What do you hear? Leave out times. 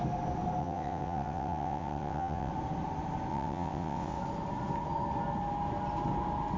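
Two Singapore MRT trains, a C151C and a C151A, heard from inside the cars while running between stations. The traction motors give a whine that slowly rises in pitch as the trains gather speed, over a steady rumble of wheels on rail.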